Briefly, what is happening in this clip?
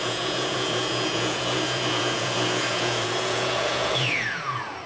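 DeWalt miter saw with a 12-inch 80-tooth Diablo blade running steadily at full speed, with a hum and a high whine.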